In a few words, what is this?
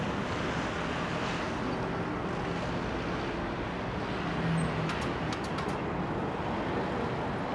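traffic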